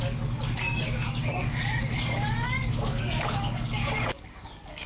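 Chickens clucking, with repeated short calls that rise and fall in pitch, over a steady low hum that cuts off abruptly about four seconds in.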